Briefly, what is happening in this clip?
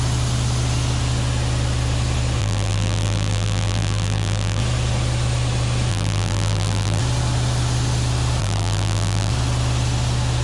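Engine and propeller of a PJC-2 Harlow light aircraft droning steadily in flight, heard inside the cabin.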